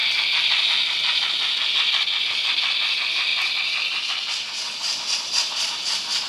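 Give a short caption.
Model locomotive sound on a model railroad layout.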